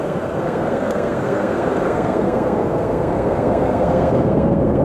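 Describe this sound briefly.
Wind rushing and buffeting over an action camera's microphone on a moving electric scooter, a low steady rumble that grows louder as the scooter picks up speed.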